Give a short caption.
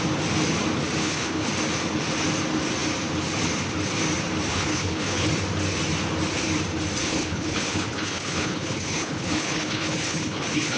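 Automatic tableware packing machine, folding napkins and wrapping them with plastic cutlery in film, running steadily.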